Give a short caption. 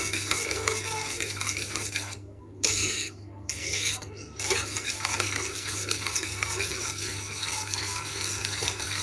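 Wire whisk beating a thick milk-and-starch custard cream in a stainless steel pot, with rapid, even scraping strokes against the pot.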